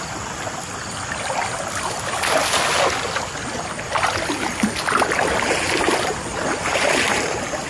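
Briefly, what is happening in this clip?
Shallow water sloshing and splashing in irregular bursts as a person wades, with the swish of a cast net being handled.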